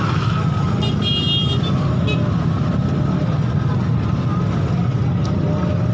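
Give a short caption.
Motor vehicle engine running steadily at idle close by, a constant low drone.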